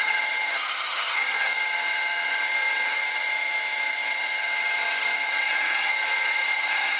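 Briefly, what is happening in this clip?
Rotary hammer in hammer-rotate mode drilling a 3/8-inch hole into a concrete ceiling with a carbide Halt Bit, running steadily.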